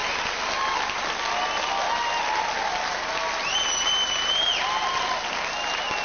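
Studio audience applauding steadily, with a few high whistles over the clapping.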